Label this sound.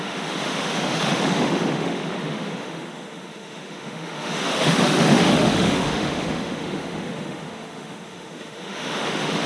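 sea waves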